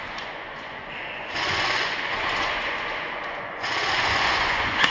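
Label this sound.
airsoft gun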